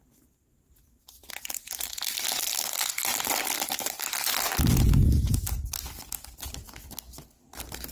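A foil trading-card pack wrapper crinkling and tearing open by hand, starting about a second in, with a muffled rustle close to the microphone around the middle and lighter crinkling near the end.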